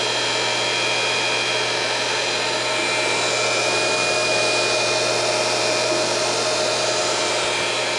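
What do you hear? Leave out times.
1979 Bryant Universal internal grinder running with its hydraulic pump, grinding-wheel spindle and headstock all turning and the power feed just engaged: a steady motor hum and whine. It grows a little louder.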